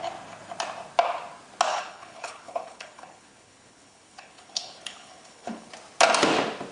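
Plastic clicks, taps and rubbing as a wire harness and its plastic retaining clip are worked through a plastic air filter housing, with a louder scraping rustle about six seconds in.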